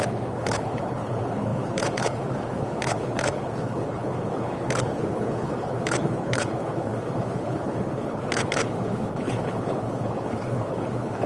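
Camera shutters clicking about a dozen times, singly and in quick pairs, over a steady background hiss.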